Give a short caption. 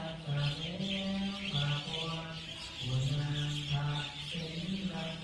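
Buddhist evening chanting: low voices holding notes and stepping between a few pitches in a slow, even line, over a continuous chorus of many small birds chirping.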